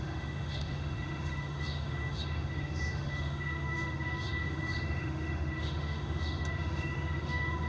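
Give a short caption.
Metrolink commuter train approaching from a distance: a steady low rumble with several steady high tones over it.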